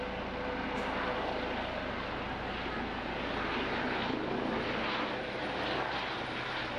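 Steady rushing aircraft engine noise, swelling slightly in the middle.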